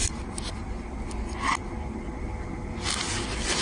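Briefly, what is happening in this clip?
Lego Technic plastic pieces clicking and snapping together as they are handled and pressed into place. Irregular sharp clicks, a dozen or so, with pauses between.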